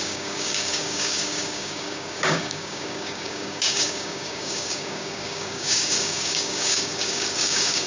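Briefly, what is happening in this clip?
Bubble wrap being handled and pulled off a long air rifle, rustling and crinkling.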